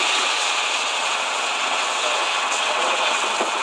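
Small motorboat underway: a steady rushing noise of engine, wind and water wash blended together, with no clear engine note standing out.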